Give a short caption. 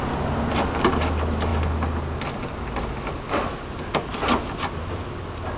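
Scattered light clicks, taps and scrapes as the screws holding a Mercedes-Benz W211's plastic front grille are undone with a hand tool.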